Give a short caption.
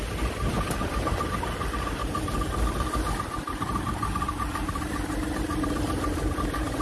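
Outboard motor of a small fishing boat running steadily under way, with a constant engine drone over water and hull noise.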